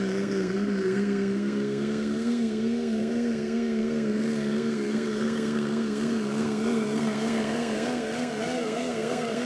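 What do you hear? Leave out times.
Ram 4x4 diesel pickup engine at full throttle, pulling a weight-transfer sled.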